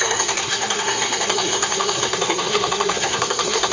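Starter motor cranking a Toyota 2GR-FE 3.5-litre V6 with a compression gauge screwed into a spark-plug hole: a loud, fast, even churning. The cylinder comes up to about 14 kg/cm², the same reading as every other cylinder, which means the compression is even.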